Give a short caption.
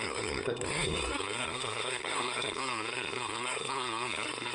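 Small fishing boat's engine running steadily under way, a constant drone.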